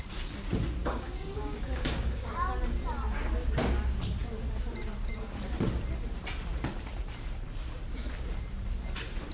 cologne, josef-haubricht hof, stadtbuecherei - cologne, josef-haubricht hof, stadtbuecherei
soundmap: köln/ nrw
zentrale stadtbücherei am josef haubricht hof - eingangshalle - ausleihe
project: social ambiences/ listen to the people - in & outdoor nearfield recordings